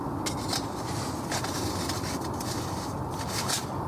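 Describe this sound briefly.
Aluminium Trangia 27 cookset clinking as a pot and kettle are set onto the lit spirit burner.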